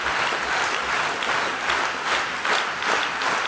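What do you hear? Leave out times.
A large crowd applauding steadily.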